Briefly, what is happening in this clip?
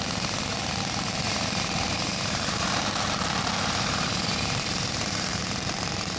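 Road-work machinery.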